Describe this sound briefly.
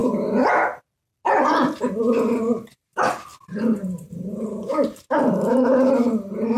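Chihuahua growling and barking at a stuffed toy horse.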